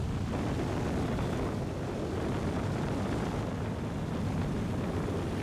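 Zenith 750 Cruzer light aircraft's Viking 130 engine running steadily with rushing airflow, heard from on board as a constant low drone.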